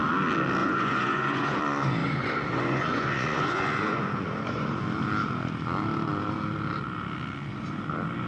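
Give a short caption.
Motocross dirt bikes revving around the track, several engines overlapping, their pitch rising and falling again and again as the riders accelerate and back off.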